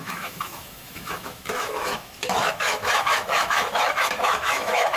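Metal slotted spoon stirring and scraping thick carrot halwa (gajar ka halwa) against the bottom of a pan, a rasping scrape with each stroke. It is quieter for the first two seconds, then turns into quick continuous scraping strokes. This is the bhunai stage: the halwa is being roasted in ghee and stirred without pause so it does not stick to the bottom.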